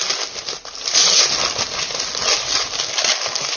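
Gift wrapping paper crinkling and rustling as a package is unwrapped by hand, with a louder crackle of paper about half a second in.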